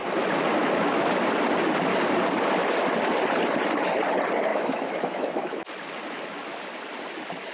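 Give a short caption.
A mountain brook running, swollen with rain and snowmelt runoff.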